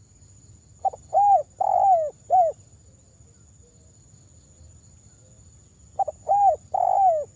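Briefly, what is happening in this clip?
Spotted dove (tekukur) cooing softly.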